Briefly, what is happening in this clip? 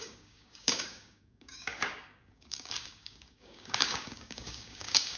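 A cardboard product box being handled on a wooden desk: repeated thunks as it is set down and turned over, with its plastic shrink-wrap crinkling and tearing.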